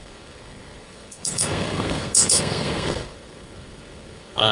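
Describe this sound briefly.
Mostly near silence.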